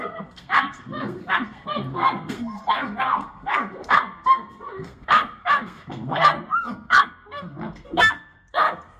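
Saint Bernard puppies barking repeatedly, about one and a half short, high barks a second.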